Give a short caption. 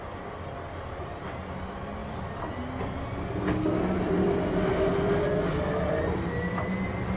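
Kintetsu 6200 series electric train heard from inside the car, its motor and gear whine rising steadily in pitch as the train pulls away and gathers speed over a steady rumble.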